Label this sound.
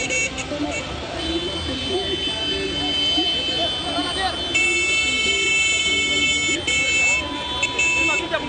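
motorcycle horn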